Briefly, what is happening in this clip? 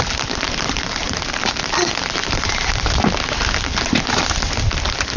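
Raindrops pattering on a surface: scattered, irregular light ticks.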